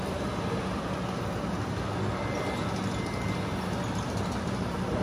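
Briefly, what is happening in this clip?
Scale radio-controlled truck running, with a steady low engine hum.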